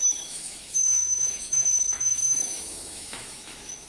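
A very high, steady whistle, held for a second or two, breaking off and starting again, as a line of schoolchildren play at being a train. A few soft knocks sound under it.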